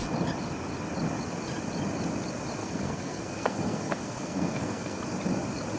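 Funicular car running up its inclined track: a steady rolling noise of wheels on the rails, with a few light clicks in the second half.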